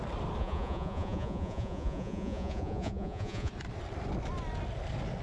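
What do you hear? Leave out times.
Skateboard wheels rolling on smooth concrete, a continuous gritty rumble, with a few sharp clacks from the board along the way.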